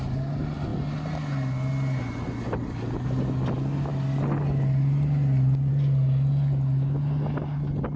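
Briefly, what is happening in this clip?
Jeep Cherokee XJ's engine running under load as it climbs a rocky obstacle.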